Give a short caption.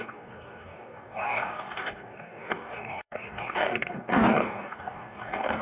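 Sewer inspection camera's push cable and reel being fed into the drain line.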